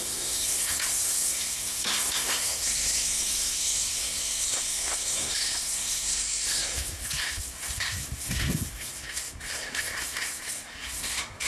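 Aerosol spray-paint can hissing as paint is sprayed onto a wall: one long continuous spray for about seven seconds, then a run of short spray bursts.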